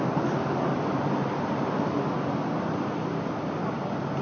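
Steady city road traffic: a continuous wash of engine and tyre noise from cars, taxis and buses passing on a busy street.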